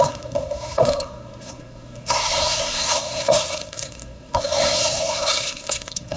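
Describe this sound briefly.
Dry-roasted coriander seeds and curry leaves dropped by the handful into a stainless-steel mixer-grinder jar. The seeds rattle against the steel in repeated short bursts, with sharp clinks and a ringing from the jar.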